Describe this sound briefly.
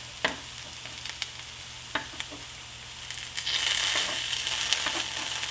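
Butter sizzling quietly in a skillet as bread roll-ups fry, with scattered sharp clicks.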